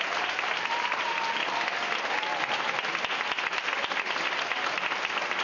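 Audience giving a standing ovation: many hands clapping, dense and steady.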